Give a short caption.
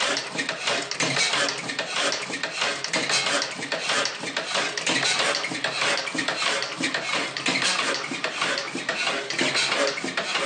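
1907 Blackstone 3hp hot bulb oil engine running steadily, with a fast, continuous metallic clatter from its moving parts. The owner says it still needs a little work to run smoothly.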